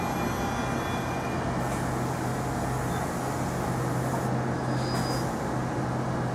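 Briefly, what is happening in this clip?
Steady hum and rumble of a NJ Transit Arrow III electric multiple-unit train on the near track.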